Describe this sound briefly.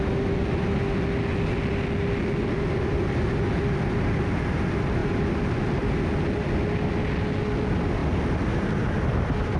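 Kawasaki Ninja ZX-10R's inline-four engine pulling at highway speed, its pitch climbing slowly and steadily, under a loud rush of wind and road noise.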